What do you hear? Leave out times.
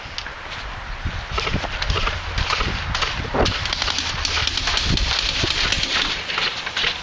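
Airsoft guns firing bursts of rapid shots in several volleys.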